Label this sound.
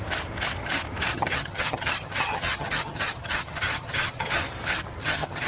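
grater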